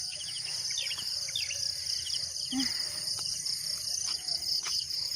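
Dense, steady chorus of insects trilling high-pitched in the surrounding vegetation.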